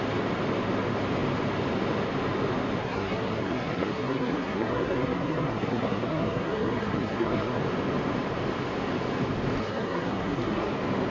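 A car driving at road speed, heard from inside the cabin: a steady mix of engine hum and tyre noise on a wet road.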